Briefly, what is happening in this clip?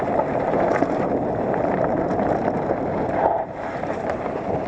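Mountain bike rolling downhill over a dry, loose dirt and rock trail: steady rushing tyre noise with frequent small clicks and rattles from the bike.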